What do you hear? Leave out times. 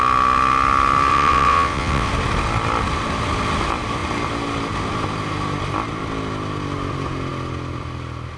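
KTM 390 Duke's single-cylinder engine through a Black Widow aftermarket exhaust, revving up under hard acceleration.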